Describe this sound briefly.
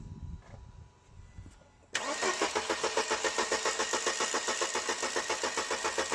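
Starter cranking the 1999 Mercedes-Benz C180's four-cylinder engine in a fast, even pulse.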